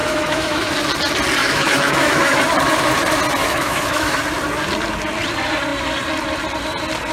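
Pro Boat Recoil brushless electric RC racing boats running flat out, their motors giving a steady whine over the hiss of water spray. The sound swells to its loudest about one and a half to two and a half seconds in as one boat passes close.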